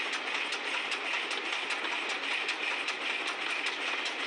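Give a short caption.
GWR 1366-class pannier tank steam locomotive 1369 running along the line, heard from its cab: a steady mix of exhaust, wheel-and-rail clatter and rushing air.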